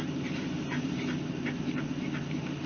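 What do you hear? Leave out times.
Amazon Basics fountain pen's medium steel nib writing quickly on paper: faint, short scratches, one for each fast stroke, from a nib that writes very, very smooth.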